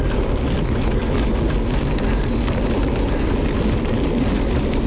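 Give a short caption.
Cyclocross bike riding fast: knobby tyres crunching and rattling over gravel, with wind rumbling on the microphone.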